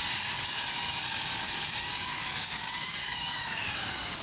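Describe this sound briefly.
Skydio R1 quadcopter's propellers whining steadily as it comes down to land.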